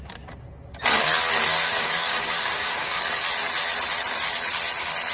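A power ratchet starts about a second in and runs steadily with a whirring hiss, spinning out the alternator's top mounting bolt.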